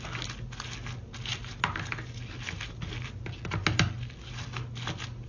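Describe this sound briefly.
Floam, slime packed with styrofoam beads, being squeezed and kneaded by hand in a clear plastic container: irregular crackling and popping as the beads shift and squash, over a steady low hum.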